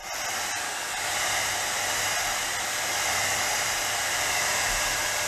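Hot-air blower coming on just after the start and then running steadily with an even rushing hiss, heating the adhesive that holds the iPad's glass digitizer.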